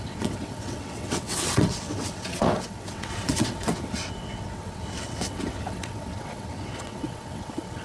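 A cardboard product box being handled: two sharp knocks a little under a second apart, the second the louder, with light rustling of the box around them and again shortly after.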